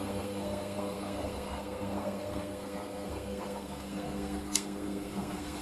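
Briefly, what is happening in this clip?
Candy GO 510 washing machine drum turning wet laundry in water, its motor running with a steady whining hum.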